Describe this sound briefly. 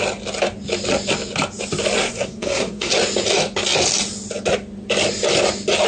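A wooden stick stirring a small batch of Cement All concrete mix in a plastic cup.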